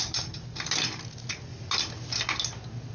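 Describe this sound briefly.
Popcorn kernels popping inside a closed aluminium pressure cooker: irregular sharp pops and taps against the metal pot and lid, over a low steady hum.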